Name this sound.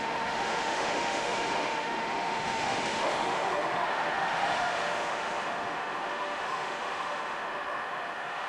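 freight train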